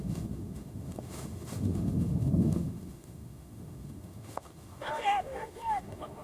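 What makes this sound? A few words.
shouting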